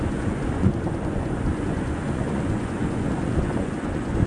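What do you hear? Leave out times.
Sea waves washing onto a sandy shore: a steady, low rushing noise with no breaks.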